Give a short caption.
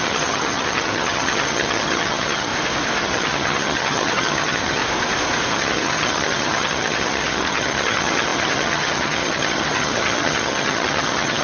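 Burmeister & Wain seven-cylinder two-stroke marine diesel engine (DM742 VT2 BF90) running steadily, heard close to its valve gear as a loud, even mechanical din.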